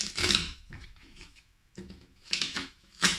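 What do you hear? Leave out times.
Paper cut-outs being peeled off an easel's paper sheet and handled: irregular rustling and crinkling of paper in bursts with short pauses, with sharp little clicks.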